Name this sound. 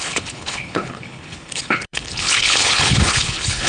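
pouring water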